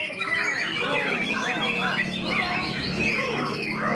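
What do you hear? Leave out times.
White-rumped shama singing a fast, varied stream of whistles, warbles and harsh squawks, overlapped by other songbirds and voices.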